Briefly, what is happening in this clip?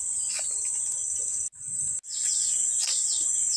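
Steady high-pitched drone of forest insects chirring, with light footsteps ticking on the dirt path.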